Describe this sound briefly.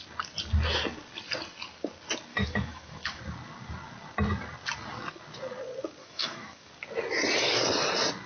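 Close-miked eating of budae-jjigae and rice: chewing and mouth noises, with many short, irregular clicks.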